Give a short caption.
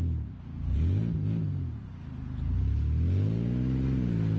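Toyota Tacoma pickup's engine held at high revs as the truck drifts in the snow.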